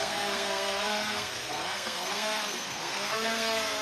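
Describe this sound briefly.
Chainsaw cutting into a block of ice.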